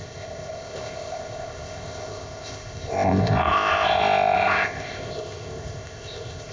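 Hand-milking of a water buffalo into a steel bucket, with milk streams hissing into the froth. About three seconds in, a single loud drawn-out call lasting about a second and a half cuts across it; it is most likely the buffalo bellowing.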